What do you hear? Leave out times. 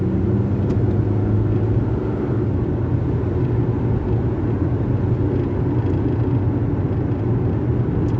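Car engine and tyre noise heard from inside the cabin.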